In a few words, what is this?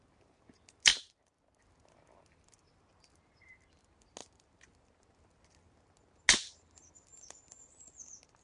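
campfire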